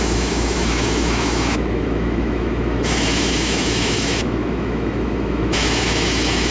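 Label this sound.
airbrush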